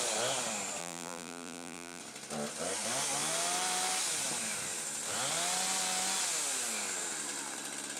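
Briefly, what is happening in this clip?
Two-stroke gas chainsaw revving up again and again as it cuts fallen tree limbs, its engine speed rising and sagging with each cut and dropping back between them.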